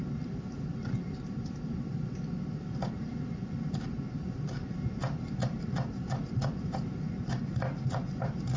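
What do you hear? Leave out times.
Kitchen knife chopping fresh herbs on a wooden cutting board.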